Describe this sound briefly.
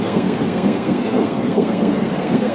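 Passenger train running steadily at speed, heard from inside a carriage at an open barred window: a continuous loud rumble and rattle of wheels on rails and the moving coach.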